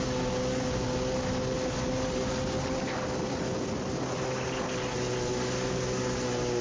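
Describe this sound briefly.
1993 Kawasaki 650SX stand-up jet ski's two-stroke twin running at a steady cruising throttle: a loud, even engine whine over the rush of water spray off the hull. The pitch eases down a little late on.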